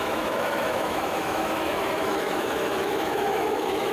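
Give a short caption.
Handheld blowtorch burning on a low flame with a steady hiss, swept over freshly poured epoxy resin to pop the surface bubbles.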